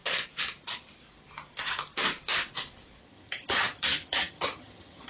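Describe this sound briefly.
Tarot cards being shuffled by hand, overhand: quick clusters of crisp card flicks and slaps.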